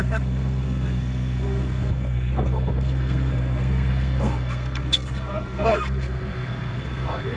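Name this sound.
car engine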